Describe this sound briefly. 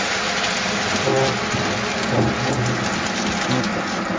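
Onions and garlic frying in olive oil in a large aluminium stockpot as cut tomatoes are tipped in.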